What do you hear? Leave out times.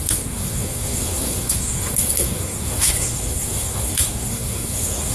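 Transfer tape being peeled slowly off a vinyl decal on a window.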